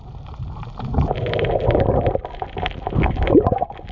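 Water gurgling and bubbling, with many sharp clicks scattered through it.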